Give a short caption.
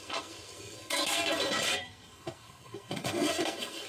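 Steel ladle scraping and clanking against an aluminium pressure cooker as mutton is stirred and fried, in irregular clattering strokes over a light sizzle.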